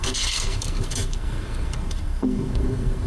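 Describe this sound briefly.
Plastic model-kit sprue frame being handled and knocked about over a cutting mat.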